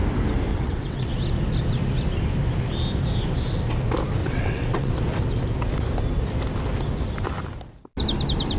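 Outdoor ambience of steady wind rumble with small birds chirping and a few soft clicks. The sound fades out near the end, then comes back with a quick, slightly falling trill of rapid repeated notes from a songbird.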